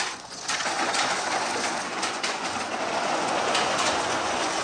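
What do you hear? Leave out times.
Hundreds of glass marbles rolling and clattering down wooden pegboard slopes in a dense, steady rattle.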